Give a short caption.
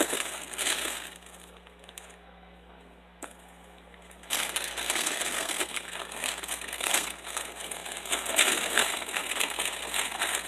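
Thin plastic shopping bag crinkling and rustling as it is handled, almost without a break.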